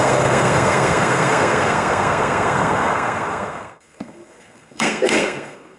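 A rush of noise that fades away over the first four seconds, then two sharp knocks on an old wooden door, about a third of a second apart, near the end.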